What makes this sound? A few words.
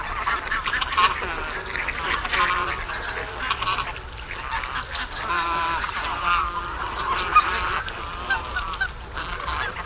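goose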